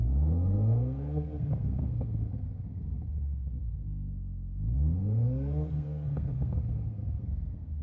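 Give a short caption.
A 2021 Ford Bronco's engine starts abruptly and runs loud and steady through its new MBRP 3-inch stainless cat-back exhaust with a single high-clearance rear-exit tip.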